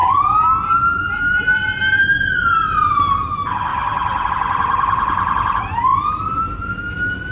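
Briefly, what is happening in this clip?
Several police sirens on passing patrol cars and pickups sounding at once: overlapping wails that rise and fall.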